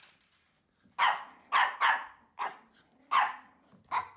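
Pomeranian barking: six short, sharp barks at uneven spacing, starting about a second in.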